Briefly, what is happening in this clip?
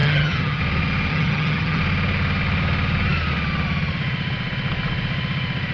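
On-board sound of a Ducati Multistrada 1200S's L-twin engine riding at low to moderate speed, its revs repeatedly rising and falling through gear changes over a steady low rumble and road noise.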